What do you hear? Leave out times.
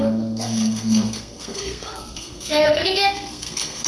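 Children's high-pitched voices talking and calling out.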